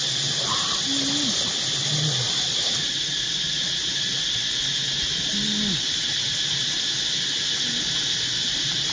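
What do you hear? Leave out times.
Steady, high-pitched drone of forest insects.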